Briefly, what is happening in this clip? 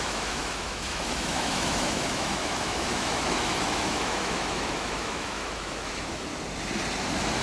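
Mediterranean sea surf breaking and washing up a sandy beach.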